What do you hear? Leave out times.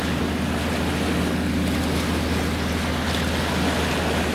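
Low, steady engine drone of the Towada-class replenishment ship JS Towada's diesel engines as the ship passes, growing slightly louder, over wind and lapping water.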